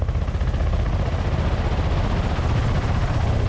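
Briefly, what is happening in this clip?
Ka-52 attack helicopter with coaxial rotors in flight: loud, steady rotor and turbine noise with a heavy low rumble.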